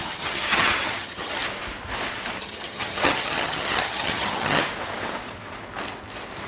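Masking paper and tape being peeled off a freshly painted car body and crumpled in the hand: papery crackling rustles that come in uneven surges.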